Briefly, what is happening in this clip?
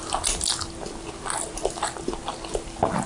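Close-up mukbang eating sounds: a person slurping and chewing saucy fried instant noodles, in irregular wet mouth noises that go on throughout.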